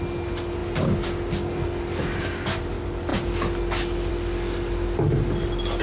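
A few scattered soft knocks and clicks from handling things at close range, over a faint steady hum.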